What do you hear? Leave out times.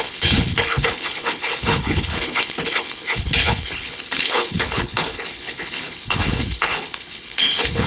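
Ground pork sizzling as it fries with blackening seasoning in a stainless steel skillet, while a metal spoon stirs it and scrapes the stuck spices off the pan bottom in repeated strokes, with sharp clinks of the spoon on the pan now and then.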